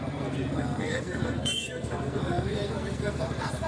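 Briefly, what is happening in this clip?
Busy street noise with a motor vehicle engine running nearby and crowd babble, under a man talking.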